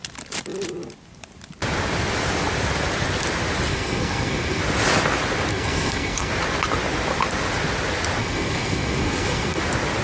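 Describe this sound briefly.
Hard dried wild chestnut pieces dropped by hand into a metal mess tin of glutinous rice, clicking and clattering against the tin in small clusters.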